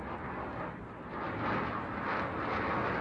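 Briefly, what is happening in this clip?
Jet aircraft passing high overhead.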